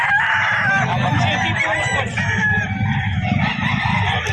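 Several gamecocks crowing over one another, with clucking between the crows, above a steady low background rumble.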